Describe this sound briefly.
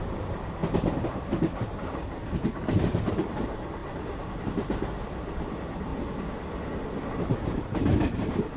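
Express passenger train running at speed, heard from aboard a coach.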